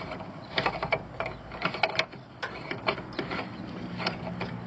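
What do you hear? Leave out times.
The threaded canister of an oil catch can being twisted off its cap by hand: threads rubbing and grinding.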